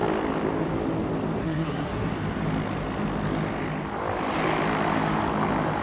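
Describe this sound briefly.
Twin-engine turboprop floatplane running as it moves across the water, a steady propeller and engine drone with several held tones.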